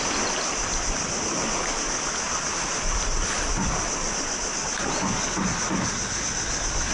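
Insects chirring in a steady, high-pitched drone, with a few faint clicks in the second half.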